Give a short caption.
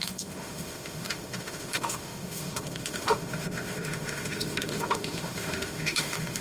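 Scattered small clicks and clinks of metal and plastic parts being handled and seated as a carburetor and its plastic air cleaner base are fitted back onto a small engine, over a steady low background hum.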